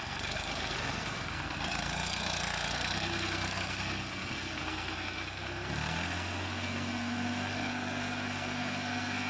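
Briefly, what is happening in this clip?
New Holland TT55 tractor's diesel engine running.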